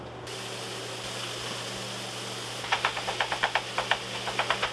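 Hot oil sizzling in a frying pan, starting about half a second in. From about three seconds in, a wooden spoon taps and scrapes quickly against the pan while breaking up raw ground beef.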